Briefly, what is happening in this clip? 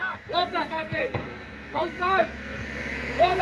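Men shouting calls across an open football pitch in short bursts.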